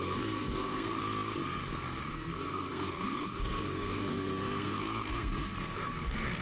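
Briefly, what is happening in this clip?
Honda TRX450R quad's single-cylinder four-stroke engine revving up and down under race throttle.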